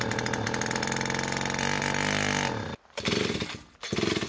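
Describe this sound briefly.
Druzhba two-stroke chainsaws being pull-started.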